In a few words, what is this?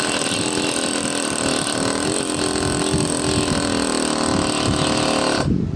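pneumatic chisel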